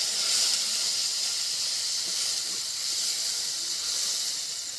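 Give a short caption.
A stirring stick clicks and scrapes against a kadai of frying fish masala.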